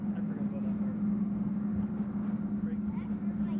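Test Track ride vehicle moving along the track at speed: a steady low hum over an even rumble from the wheels and car.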